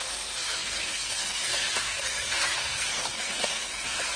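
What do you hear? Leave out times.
Pieces of boiled, drained goat meat shallow-frying in hot oil in a wok: a steady sizzle with scattered small crackles. It starts abruptly as the first pieces go in.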